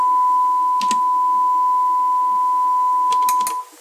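Steady 1 kHz sine test tone from an audio analyzer's generator that cuts off abruptly near the end, as the generator is switched off to measure the recorder's noise floor. A single click about a second in and a quick run of clicks just before the tone stops are presses of the analyzer's front-panel buttons.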